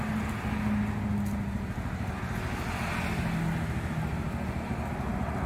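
Steady rumble of motor vehicle engines and road traffic, with a faint engine hum that shifts slightly lower in pitch about halfway through.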